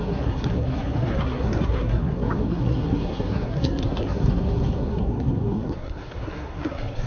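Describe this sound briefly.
Steady rush of sea surf and wind at the shoreline, heaviest in the low range, with a few faint clicks.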